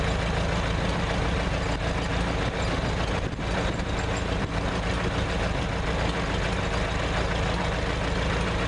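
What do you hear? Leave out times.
1948 Farmall H's four-cylinder gasoline engine idling steadily.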